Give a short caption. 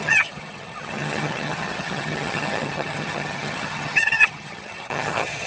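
Waterfall and its river rushing steadily, with wind buffeting the phone microphone; up close, spray from the falls drenches the recorder.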